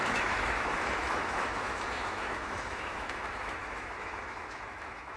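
Audience applauding, the clapping slowly fading away.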